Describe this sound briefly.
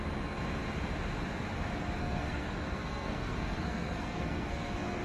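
Steady din of bulk-cargo discharge machinery: ship's cranes and a quayside hopper handling raw sugar.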